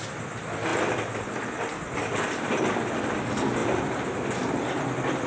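Irregular knocks and rattling of a children's plastic ride-on toy car as toddlers clamber over it, over a steady low rumble.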